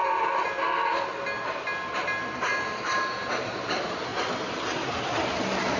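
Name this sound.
model train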